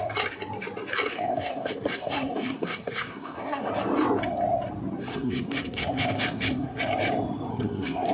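Steel putty blade scraping and smearing two-part Araldite epoxy on a stone slab in repeated back-and-forth strokes, mixing the resin and hardener together.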